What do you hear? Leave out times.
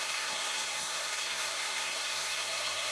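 East Broad Top Mikado (2-8-2) steam locomotive #15 standing under steam, with a steady hiss of escaping steam and a whine from its auxiliaries.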